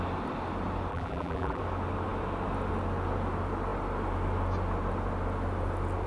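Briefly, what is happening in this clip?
Steady low diesel-engine drone from an MBTA commuter rail train running behind the drawbridge, over a constant wash of city traffic noise.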